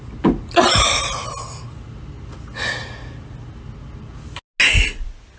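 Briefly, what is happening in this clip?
A cat scrambling out of a cat-tree basket: a light knock.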